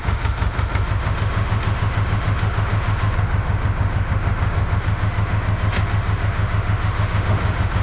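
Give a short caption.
Ursus C-330 tractor's two-cylinder diesel engine running with a steady, even beat, heard from inside the cab as it works the front loader.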